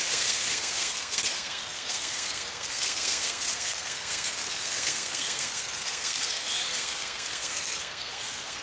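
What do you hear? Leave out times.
A clear plastic bag crinkling and rustling as it is handled, with a few sharp clicks among the rustles. Short bird chirps come now and then over a steady outdoor background.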